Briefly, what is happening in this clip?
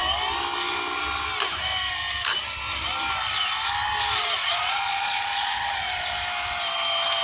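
Hydraulic pump of a radio-controlled Kobelco SK200 model excavator whining as the boom and arm work, its pitch rising and falling with the load.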